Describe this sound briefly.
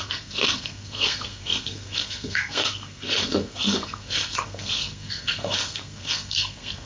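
Close-up eating sounds of a person eating rice by hand: chewing, with many short wet clicks and smacks of the mouth throughout, and soft squishing of fingers mixing rice on a metal plate.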